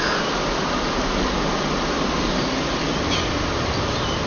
Dubove Park, Spearwood, Western Australia - Popular Dog Park - Birds, Dog and Anthropophony.
Apologies about the rather crude mastering on this - still learning how to remove wind gust noises smoothly.
Had to cut the recording short as my friend, who lives adjacent the park, brought his dogs down for a chat.
This park is very popular at 5pm with the local dog owners - original-to-the-area Italians, Croatians and Anglo Australians make an excellent, ragtag group of dog owners.
Recorded with h2n - surround mode. Zoom windjammer.